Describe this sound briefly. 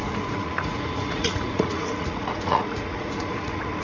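A steel ladle clinking sharply against a steel cooking pot several times as lentil-and-vegetable dalma is stirred, over the steady bubbling of the pot at the boil.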